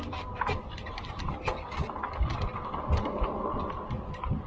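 Electric bike riding over a rough trail: a steady whine from the Lectric XP's rear hub motor under many irregular clicks and rattles from the tyres and bike.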